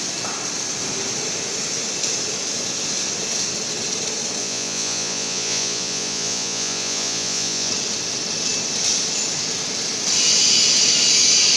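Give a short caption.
Two-torch gantry submerged-arc beam welding machine running, a steady high hiss over a low hum.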